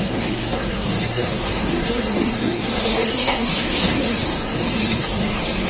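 Spiced onion-tomato masala sizzling and spluttering in a nonstick kadai, just wetted with a spoonful or two of water. A wooden spatula stirs it, scraping the pan a few times.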